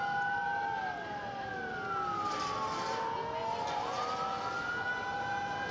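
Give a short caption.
Several fire-truck sirens wailing at once, overlapping. The loudest rises quickly.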